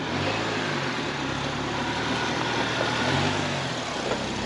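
Ford Bronco engine running over a steady rushing noise, its note rising and easing back twice: about half a second in, and again a little after three seconds in.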